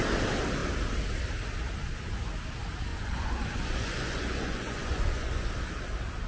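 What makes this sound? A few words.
surf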